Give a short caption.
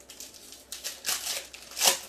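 Shiny foil trading-card pack wrappers crinkling and being torn open by hand, with cards handled and flicked through between, in irregular bursts of crackling.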